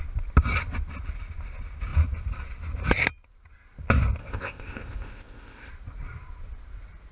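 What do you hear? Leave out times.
A climber's pack and gear scraping and knocking against granite while squeezing up a narrowing crack.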